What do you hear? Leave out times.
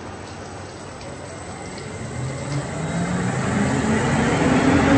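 WashBot Transformer 3XM in-bay car wash machine starting up: a motor whine that climbs steadily in pitch under a swelling rush of noise as the overhead wash head begins to rotate.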